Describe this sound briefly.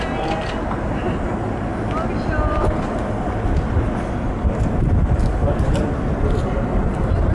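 Outdoor ambience: a low wind rumble on the microphone, faint indistinct voices in the background, and a few soft clicks.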